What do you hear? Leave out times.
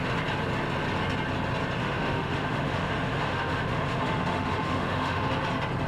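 Heavy crane-barge machinery running steadily while steel I-beams are pulled, a loud, dense mechanical rattle over a low engine hum. It starts abruptly and holds an even level, with the hum swelling a little now and then.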